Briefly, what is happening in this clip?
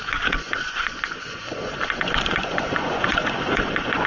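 Downhill mountain bike rattling over a rocky, gravelly trail: a quick, irregular run of sharp clicks and knocks from the bike over a steady hiss of wind and tyre noise.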